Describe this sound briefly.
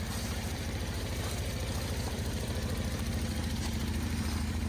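2011 Cadillac SRX's 3.0-litre V6 engine idling steadily.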